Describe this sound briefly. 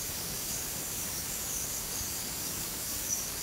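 Steady background hiss and low rumble of an old sermon recording between spoken phrases, with a faint, thin high-pitched whine that wavers slightly throughout.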